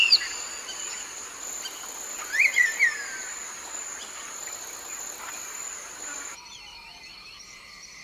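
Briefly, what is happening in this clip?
Songbird calls and chirps from several different recordings spliced together.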